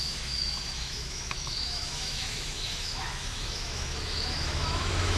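Steady low hum and background hiss of the recording room, with faint high-pitched tones coming and going and a faint click about one and a half seconds in.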